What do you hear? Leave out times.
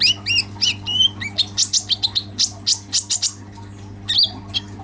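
Caged male kolibri ninja sunbird singing without letup: rapid, sharp high chirps and fast trills with only brief pauses. A steady low hum runs underneath.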